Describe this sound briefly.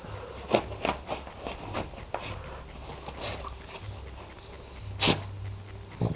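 Pug sniffing and snorting with its nose pushed into its fleece bed: a run of short, sharp sniffs at uneven intervals.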